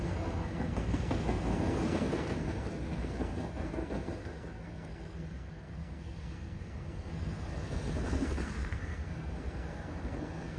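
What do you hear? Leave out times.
Union Pacific freight train rolling past, its wheels clacking over the rail joints.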